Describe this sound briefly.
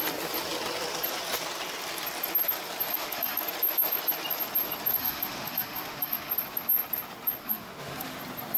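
Brick-built model train running on plastic track: a steady rumble from the motor and wheels.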